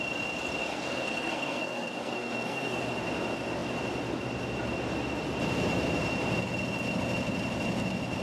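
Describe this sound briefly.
English Electric Class 40 diesel locomotive running, its engine rumbling under a steady, piercing turbocharger whistle held at one pitch, the 'whistler' sound the class is known for.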